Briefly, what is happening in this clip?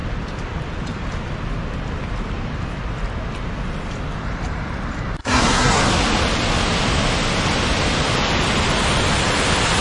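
Rhine Falls water rushing.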